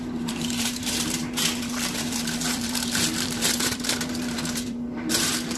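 Aluminium foil crinkling and rustling as it is peeled back from a baking dish, in dense irregular crackles with a short lull about five seconds in. A steady low hum runs underneath.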